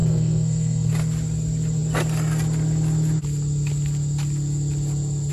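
Steady chorus of insects trilling over a low steady hum, with a couple of faint scuffs of shoes on a flagstone.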